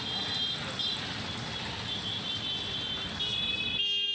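Slow, dense city traffic close alongside: engines running and tyres on the road, with high-pitched tones sounding on and off. The sound drops away suddenly near the end.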